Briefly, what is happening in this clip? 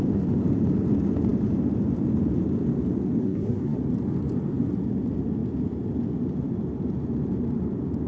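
Cabin noise of an Airbus A330-200 climbing out just after takeoff: its General Electric CF6 turbofans and the airflow past the fuselage make a steady low rumble.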